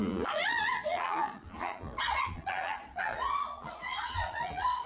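Small dog barking and yipping, a quick run of short high calls, as a hand in a mitt reaches for it.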